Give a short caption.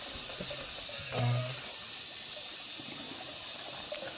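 Steady hissing and churning of water in the tank of a KPP Rosch-style buoyancy unit, with air bubbling up through the water.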